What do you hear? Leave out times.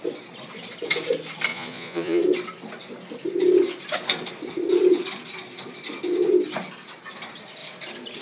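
Domestic pigeons cooing.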